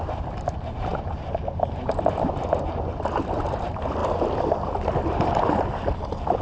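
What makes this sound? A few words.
fishing reel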